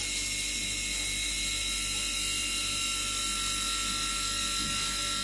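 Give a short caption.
Steady low electrical hum.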